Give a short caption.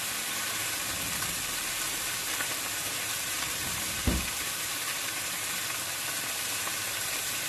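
Beef chunks searing in a hot enamelled cast-iron casserole, a steady sizzle.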